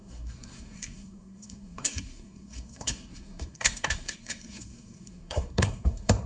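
Chef's knife cutting raw chicken on a bamboo cutting board: irregular knocks of the blade striking the wood, with a quick run of louder chops near the end.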